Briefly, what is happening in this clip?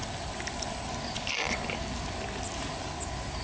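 Small wet squelches and clicks as pearls are picked by hand from the flesh of an opened freshwater pearl mussel, a handful of short sounds spread out.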